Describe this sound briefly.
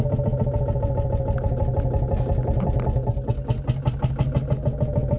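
Old tractor engine idling with a rapid, even exhaust beat, with a few sharper knocks standing out.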